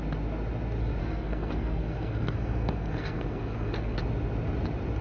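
Bus engine running and road rumble inside the passenger cabin, steady throughout, with a few light clicks and rattles.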